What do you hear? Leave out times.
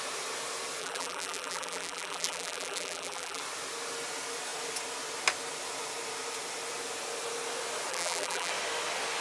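Mil Mi-8 helicopter turbines during start-up, heard inside the cockpit.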